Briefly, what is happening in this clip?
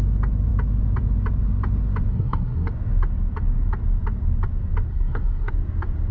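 Steady low drone of a Mercedes-Benz Actros truck's engine heard inside the cab.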